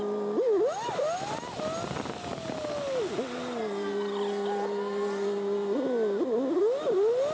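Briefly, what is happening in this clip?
Road and wind noise from under a moving car: an even rushing of tyres on pavement and air over the camera.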